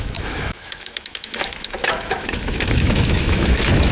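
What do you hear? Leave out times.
Mountain bike descending a rough dirt singletrack: wind buffeting the microphone and the tyres and bike rattling over the trail, the noise swelling and easing with speed.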